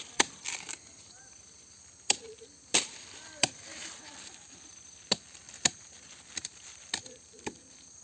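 A blade chopping into the soft, fibrous pith of a rotting sago palm stump to dig out sago grubs. The strikes are sharp and irregular, about one a second.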